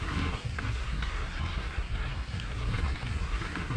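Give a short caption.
Wind buffeting the microphone while riding a mountain bike at speed, a steady loud rush with tyre and trail rumble underneath and scattered short knocks and rattles from the bike over rough ground.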